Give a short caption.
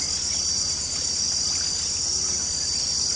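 Dense, steady, high-pitched chorus of insects.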